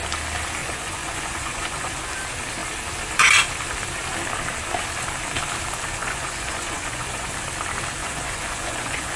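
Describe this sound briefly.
Chop suey broth with vegetables at a steady boil in a metal wok, bubbling and fizzing.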